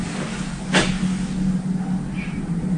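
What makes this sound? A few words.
engine handling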